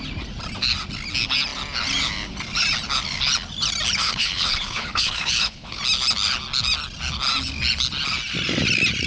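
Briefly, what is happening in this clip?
A crested tern colony calling: a dense, unbroken chorus of many overlapping calls.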